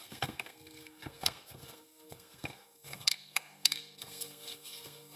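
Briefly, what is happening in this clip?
Scattered light clicks and knocks of small metal compressor parts and tools being handled on a workbench, with a cloth wiping between them.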